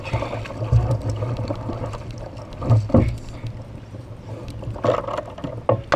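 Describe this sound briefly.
Water splashing as a hooked spring Chinook salmon thrashes at the side of a kayak.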